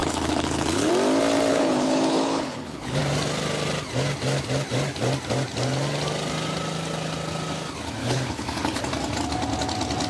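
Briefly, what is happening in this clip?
Mega mud truck engines revving hard during a tug of war.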